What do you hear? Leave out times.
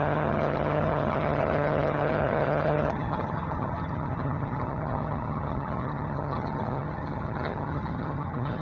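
Tractor engine running steadily while driving a bush hog (rotary cutter) through brush, heard close from the operator's seat.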